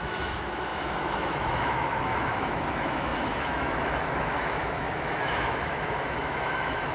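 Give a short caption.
An electric locomotive hauling a passenger train past.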